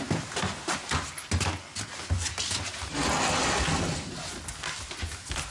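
Footsteps and light knocks on a wooden floor as people walk indoors, with a longer scraping rush about three seconds in.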